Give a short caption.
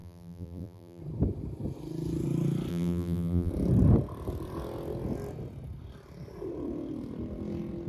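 1970 Honda CL100's 99 cc single-cylinder four-stroke engine accelerating hard through the gears as the bike rides around and away. Its pitch climbs, breaks off at each shift and climbs again, several times over.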